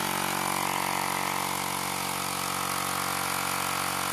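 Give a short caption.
Xiaomi Portable Electric Air Compressor 1S running with nothing connected to its hose, for a noise check.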